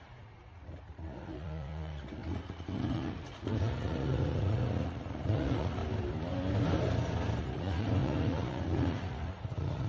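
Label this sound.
dirt bike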